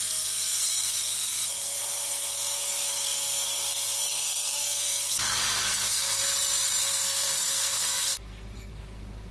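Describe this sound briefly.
A handheld angle grinder cutting a sawn bluestone panel.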